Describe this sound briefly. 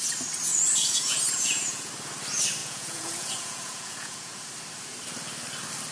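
Outdoor ambience: a steady low hum.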